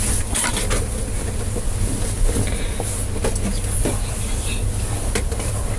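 Plastic toy packaging crinkling and crackling as it is handled and pulled open by hand, with scattered clicks and a sharper crackle about half a second in.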